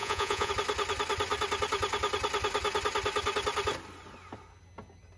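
Audi 2.7 twin-turbo V6 cranking on its starter without firing, an even rhythmic churn of about nine pulses a second for about four seconds, then stopping abruptly. It is being turned over with the fuel pump disabled for a compression test, the tested cylinder building about 172 psi on the gauge.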